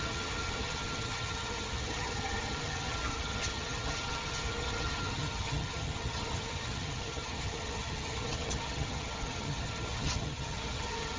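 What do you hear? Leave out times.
Steady hiss and hum with a constant mid-pitched tone, like a running machine in the room.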